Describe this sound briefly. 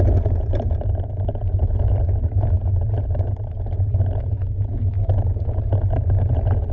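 Mountain bike riding a dirt trail: a steady wind rumble on the microphone and tyre noise, with scattered clicks and rattles from the bike over the ground.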